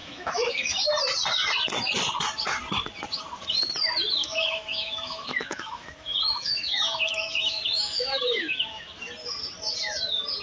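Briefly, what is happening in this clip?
Small birds chirping and singing without a break, many short quick notes overlapping.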